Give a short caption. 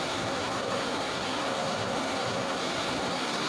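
Water rushing through a concrete sluice channel.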